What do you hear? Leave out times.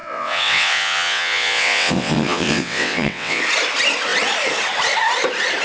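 Six radio-controlled UTV trucks launching together and racing across a smooth floor: several electric motors whining and revving at different pitches, with tyre squeal.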